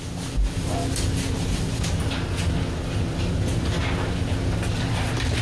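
A back door being opened to trip an armed alarm system's door sensor: a short thud about half a second in, over a steady low hum.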